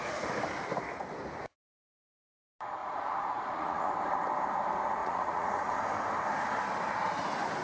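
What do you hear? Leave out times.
Class 350 electric multiple unit approaching.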